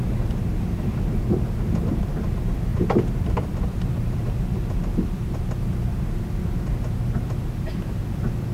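Inside a 583-series sleeper train car, over the motor bogie, while the train runs slowly: a steady low rumble and hum, with a few short sharp clicks and knocks, the loudest about three seconds in.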